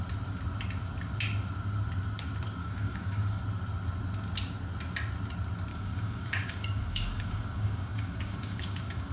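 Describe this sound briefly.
Scattered small pops and crackles of potato-and-whiting fritters frying in hot oil, over a steady low hum.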